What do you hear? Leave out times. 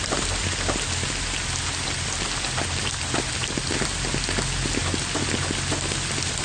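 Steady rain falling, with many separate close raindrops ticking among the even hiss.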